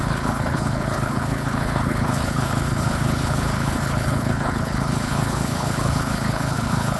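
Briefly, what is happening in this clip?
Craftsman LT3000 lawn tractor engine running steadily at a constant speed, with a steady low hum.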